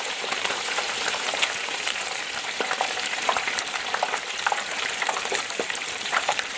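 Hot cooking oil in a turkey-fryer pot sizzling and bubbling hard around a whole turkey being lowered in, with many scattered crackling pops: water from the bird boiling off in the oil.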